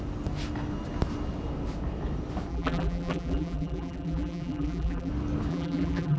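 Steady low rumble of a moving vehicle with a constant hum, and a few brief clicks and rattles about a second in and around three seconds.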